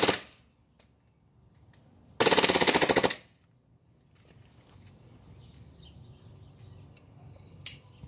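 Gas-powered airsoft Glock 18C pistol firing in full auto: a short rapid burst right at the start, then a second burst of about a second beginning some two seconds in, emptying the magazine. A single sharp click comes near the end.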